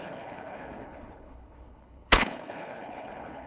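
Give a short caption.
Krebs Custom VEPR 12 semi-automatic 12-gauge short-barreled shotgun fired through a Silencer Co Salvo 12 suppressor in its 8-inch length.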